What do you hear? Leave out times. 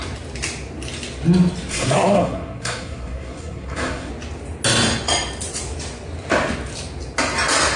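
Crabs being eaten by hand: a string of separate sharp cracks and clatters of crab shell and plate.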